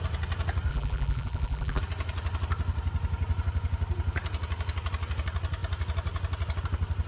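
Quad bike (ATV) engine idling steadily, with an even chugging beat of about ten pulses a second and a few light clicks.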